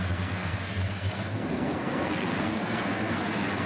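A full pack of 250cc motocross bikes running together at full throttle off the start and into the first turn, with a steady low drone in the first second and a half.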